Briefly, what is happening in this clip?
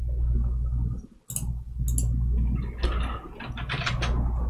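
Computer keyboard keys clicking as a web address is typed.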